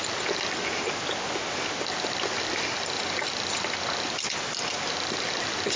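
A person chewing a mouthful of dry Popeyes biscuit with the lips closed, faint, with scattered small wet mouth clicks and a sharper cluster of clicks about two-thirds of the way through.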